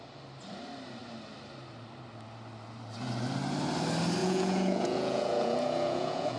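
5.0 V8 of a fox-body Mustang with headers, running as the car drives up, then accelerating hard past from about two and a half seconds in, its pitch rising. It fades near the end as the car pulls away.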